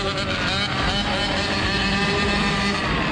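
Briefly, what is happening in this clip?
Several dirt bike engines revving up and down as the riders hold wheelies on the throttle, with the pitch rising and falling throughout.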